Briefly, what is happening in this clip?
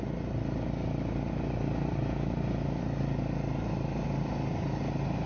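An engine running steadily at a constant speed.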